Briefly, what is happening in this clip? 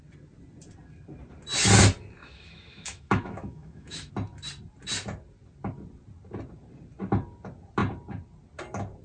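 Metal over-the-door hook rack and wooden door knocking and rattling while the rack is worked loose with a cordless drill. Scattered clicks and knocks.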